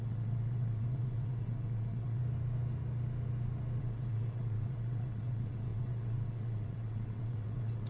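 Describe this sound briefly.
Steady low hum.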